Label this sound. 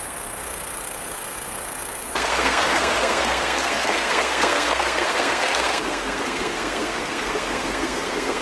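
creek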